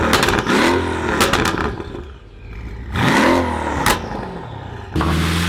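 A car engine revved hard several times, each rev rising and falling, with a few sharp pops between them. About five seconds in it cuts to a car accelerating, its engine note climbing steadily.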